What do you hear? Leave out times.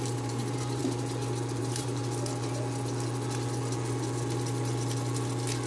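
Steady electrical hum of an induction cooktop running under a pot of simmering spaghetti sauce, with a few faint pops and clicks.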